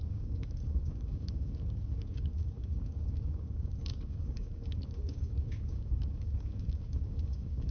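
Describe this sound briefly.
Birch logs burning in a fireplace, crackling and popping often over a steady low rumble.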